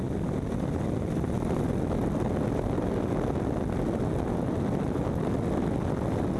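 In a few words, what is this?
aircraft engine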